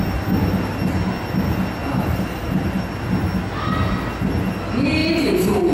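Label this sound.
man speaking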